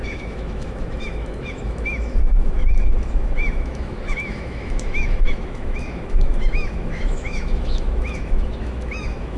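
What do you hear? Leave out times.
Morning birdsong.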